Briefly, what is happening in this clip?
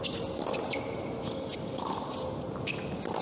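Tennis rally on a hard court.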